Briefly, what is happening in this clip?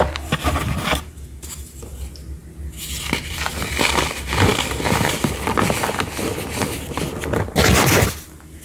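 Hands crushing and crumbling pressed baking soda blocks into powder, a dry crunching and crackling that comes in spells with short quiet pauses between.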